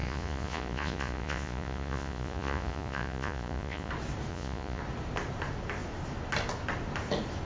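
Chalk tapping and scratching on a blackboard while equations are written: a string of short, irregular clicks over a steady low hum.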